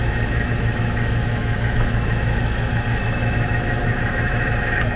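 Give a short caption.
CPS refrigeration vacuum pump running steadily, evacuating an air-conditioning system after a nitrogen pressure test.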